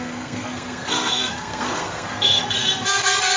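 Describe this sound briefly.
Vehicle horns honking in a passing convoy of cars, vans and buses, over steady traffic noise.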